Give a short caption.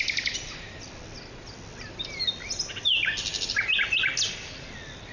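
Small songbird singing.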